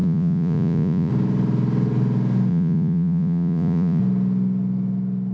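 Motor yacht's engines droning steadily underway, with a rushing hiss over the low hum. The sound begins to fade near the end.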